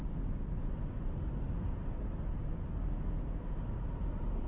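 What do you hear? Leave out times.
Supercharged Toyota Land Cruiser V8 engine and road noise while driving.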